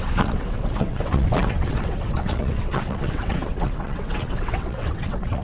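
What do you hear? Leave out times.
Wind buffeting the microphone in a low rumble, with small waves slapping irregularly against the bow of a wooden Mirror dinghy under sail.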